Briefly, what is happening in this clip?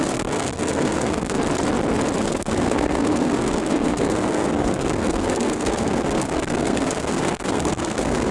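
Plastic wheels of a Bobby-Car ride-on toy rolling fast down rough asphalt: a loud, steady rolling noise, with wind buffeting the microphone.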